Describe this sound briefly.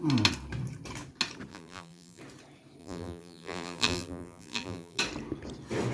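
Close-up eating sounds of curried chicken feet eaten by hand: chewing, lip smacks and sharp clicks of bone, fingers and plate.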